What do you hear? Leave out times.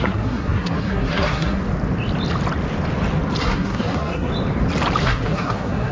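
Small waves lapping and fizzing at the edge of a calm sea on a sandy beach, with irregular little splashes over a steady low rumble.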